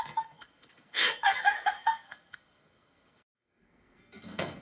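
A person laughing in short giggling bursts, then a brief silence and a single knock near the end.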